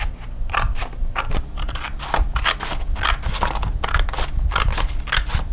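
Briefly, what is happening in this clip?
Scissors cutting through a paper pamphlet, with many short snips in quick succession.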